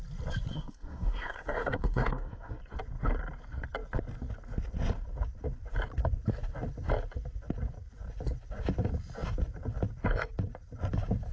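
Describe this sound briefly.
Wind rumbling on the microphone while someone walks out of shallow seawater and across a pebbly beach, with many irregular splashing and crunching footsteps.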